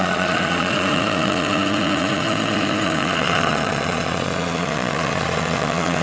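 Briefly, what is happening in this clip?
John Deere 5055E tractor's three-cylinder diesel engine running.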